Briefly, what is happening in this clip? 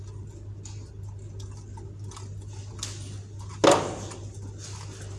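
Small metallic clicks and ticks of a laser lens holder being handled and its ring threaded in by gloved hands, over a steady low hum.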